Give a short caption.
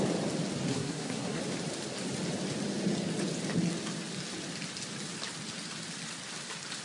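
Thunderstorm.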